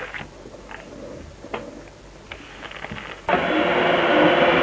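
Electric hand mixer switched on about three and a half seconds in and running steadily, its beaters whipping cream in a plastic container. Before it starts there are only a few faint clicks of handling.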